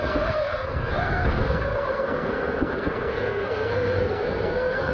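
Electric dirt bike's motor whining, its pitch dipping and rising as the rider works the throttle over the track, with a rough wind rumble on the microphone underneath.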